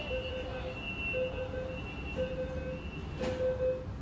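Metro train door-closing warning beeper, repeating steady beeps about once a second, each about half a second long, over the low hum of the carriage. A sharp knock comes about three and a half seconds in as the doors shut.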